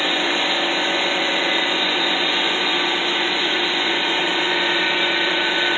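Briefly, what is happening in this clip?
A few sharp metallic clinks of tire irons working a truck tire bead onto its rim, over a low steady hum.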